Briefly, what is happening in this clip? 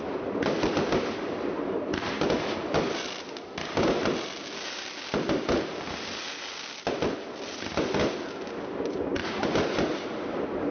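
Aerial fireworks bursting in quick succession: a continuous run of bangs with crackling between them.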